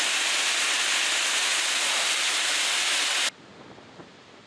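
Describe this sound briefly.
Loram shoulder ballast cleaner at work.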